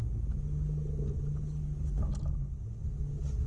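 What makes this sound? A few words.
rumble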